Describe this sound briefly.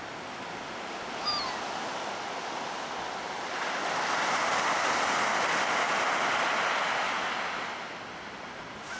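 Ocean surf breaking on a sandy beach.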